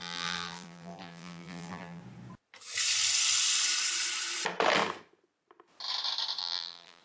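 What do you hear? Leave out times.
Water running in short spells, as from a tap.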